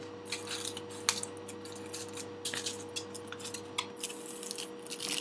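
Styrofoam natto pack being opened and handled by hand: irregular light clicks, taps and rustles of the foam lid and the plastic inside.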